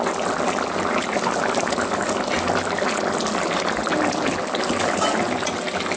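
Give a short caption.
Chicken curry with potatoes and peas boiling in a pot: a steady, dense bubbling and popping.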